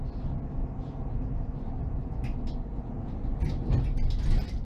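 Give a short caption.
Inside a SOR NB 12 city bus on the move: a steady low engine and road rumble under constant rattling, clicking and creaking of the bus's interior fittings.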